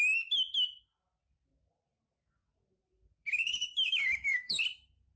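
Orange-headed thrush singing: two loud phrases of clear, slurred whistled notes, a short one near the start and a longer, more varied one about three seconds in.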